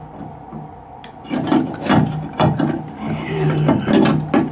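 Bathtub drain trip-lever linkage being drawn up out of the overflow pipe, the metal rod and plunger scraping and rubbing inside the pipe in a series of irregular scrapes that start about one and a half seconds in.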